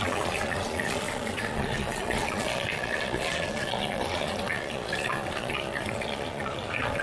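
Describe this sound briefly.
Hot oil crackling and sizzling as chicken wings flash-fry, with scattered irregular pops over a steady low hum.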